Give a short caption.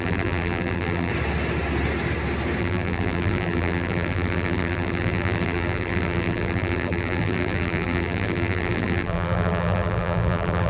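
Diesel engine of a multi-axle box-girder transporter running steadily.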